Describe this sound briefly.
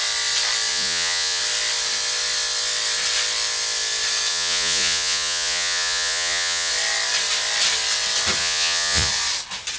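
Electric dog grooming clippers with a #5 blade running with a steady hum.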